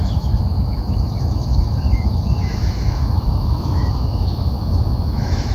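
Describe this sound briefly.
Evening insects making a steady high drone, with a few short bird chirps scattered through it, over a steady low rumble.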